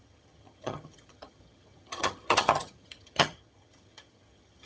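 Sticky notes being peeled off a pad and pressed down by hand: a short rip about a second in, a cluster of quick scraping rips a little after two seconds, and one last sharp one about a second later.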